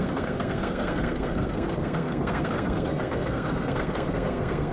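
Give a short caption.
Wooden roller coaster train running along its track, its wheels rolling on the rails without a break, heard from a seat on board.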